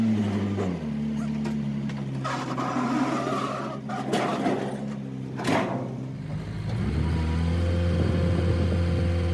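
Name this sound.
truck engine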